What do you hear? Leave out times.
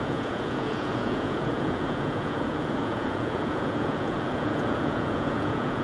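Minivan driving steadily.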